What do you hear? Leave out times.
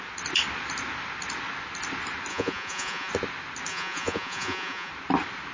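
Scattered faint clicks of a computer mouse and keyboard being worked, irregular.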